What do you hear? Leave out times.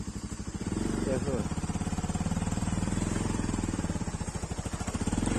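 Motorcycle engine running at low revs with an even pulsing beat.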